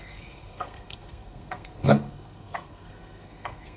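Forks tapping and scraping on dinner plates during a meal: a few light, scattered clicks.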